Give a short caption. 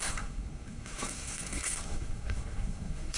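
Knife tip slitting the shrink-wrap film on a plastic CD jewel case: a run of irregular sharp clicks and scratches.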